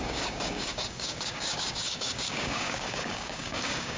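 Bristle paintbrush scrubbing and stroking titanium white oil paint into canvas: a quick run of short, faint scratchy strokes over the first couple of seconds, then softer rubbing.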